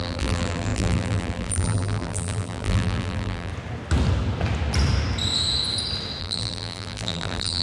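A basketball being dribbled on an indoor court, with repeated sharp bounces, and sneakers squeaking in short high squeals on the floor as players move.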